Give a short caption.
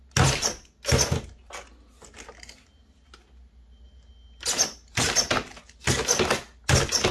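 Redcat Sixty-Four RC lowrider hopping.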